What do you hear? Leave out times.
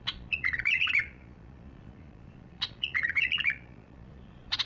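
White-eared bulbul singing.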